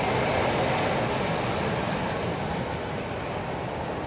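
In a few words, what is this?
amusement park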